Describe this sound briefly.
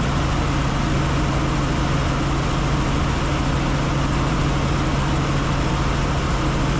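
Helicopter in flight: a loud, steady drone of engine and rotors with a constant low hum, unchanging throughout.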